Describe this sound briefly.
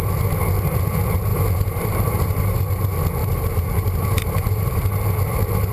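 Wind rushing over a handlebar-mounted camera's microphone as a road bike descends at speed: a loud, steady, low rumble with no let-up.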